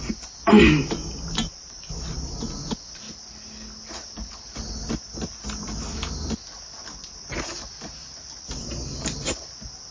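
Steady high chirring of crickets, with soft eating sounds on top: fingers picking food off a steel plate, small clicks and chewing. A loud, short mouth sound comes about half a second in.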